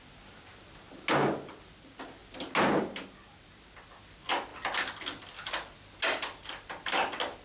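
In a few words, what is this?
door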